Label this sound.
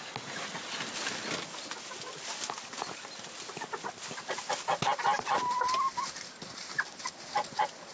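chicken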